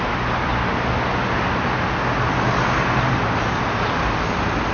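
Street traffic noise: a steady hum of road traffic with no single event standing out.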